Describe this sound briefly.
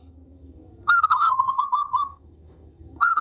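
Local-type zebra dove (perkutut) singing steadily.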